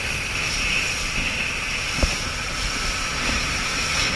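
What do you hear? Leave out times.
Motorboat running over open sea: a steady rush of wind and water past the hull.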